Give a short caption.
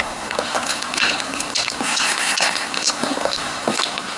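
Newborn Parson Russell terrier puppies suckling at their mother.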